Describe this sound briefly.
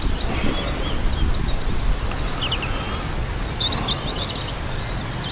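Small songbirds chirping and trilling in short, repeated phrases, over a low steady rumble.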